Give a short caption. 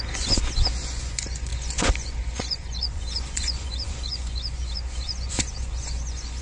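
Small birds chirping rapidly and repeatedly in the background. A few sharp clicks and a brief rustle come through.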